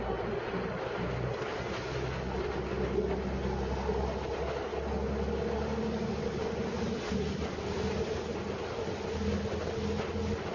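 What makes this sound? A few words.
motorboat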